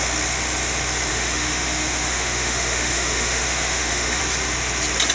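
A motor running steadily with a low hum and a few even tones; the lowest part of the hum drops away just after a sharp click about four and a half seconds in.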